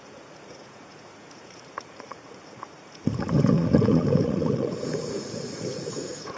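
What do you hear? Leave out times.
Scuba diver breathing through a regulator underwater.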